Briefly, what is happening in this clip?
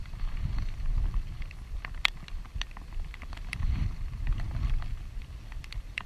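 Light rain falling on a head-mounted camera housing and rain jacket: scattered, irregular sharp ticks over a low rumble.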